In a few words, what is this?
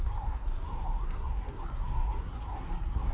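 siren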